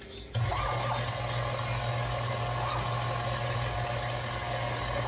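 KitchenAid stand mixer switched on about half a second in, its motor then running with a steady hum as it drives the fruit and vegetable strainer attachment.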